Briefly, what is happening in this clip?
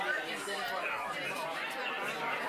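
Indistinct chatter of many voices talking at once around a dinner table, with no single voice standing out.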